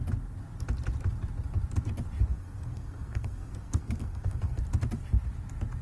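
Typing on a computer keyboard: quick, irregular key clicks over a low steady hum.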